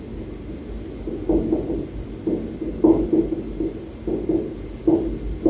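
Whiteboard marker writing on a whiteboard: faint, short scratching strokes one after another, starting about one and a half seconds in.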